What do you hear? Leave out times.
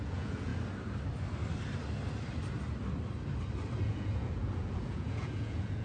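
Double-stack container freight train passing close by: a steady rumble and clatter of steel wheels on rail.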